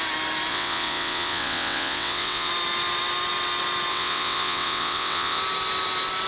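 Cinewhoop quadcopter's ducted motors and propellers whining steadily, the pitch dipping briefly about one and a half seconds in and climbing near the end as the throttle changes.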